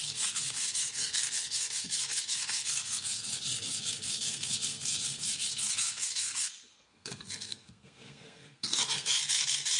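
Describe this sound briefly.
Cheap Ikea kitchen knife sharpened by hand on the fine side of a cheap hardware-store combination water stone.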